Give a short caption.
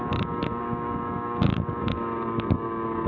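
Light aircraft's piston engine and propeller running while taxiing across grass.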